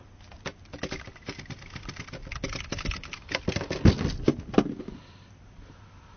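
Fishing tackle handled in a canoe: a run of quick clicks and knocks, loudest about four seconds in, dying away near the end.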